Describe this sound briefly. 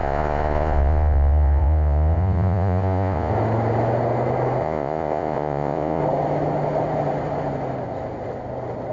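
UAZ-469 off-roader's engine revving and pulling under load as it drives through shallow water.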